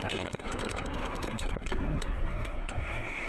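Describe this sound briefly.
Handling noise on a dropped phone's microphone as it swings on its strap: scattered knocks and rubbing clicks over a low buffeting rumble.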